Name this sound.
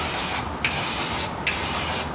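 spray can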